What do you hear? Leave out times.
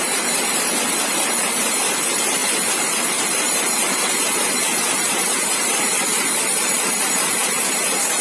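Envelope folder gluer running, its belts and rollers carrying paper blanks through with a steady, even mechanical din.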